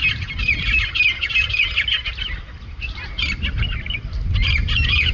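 A flock of small birds chattering and chirping in dense, overlapping bursts. It eases off about two and a half seconds in and picks up again near the end, over a low rumble.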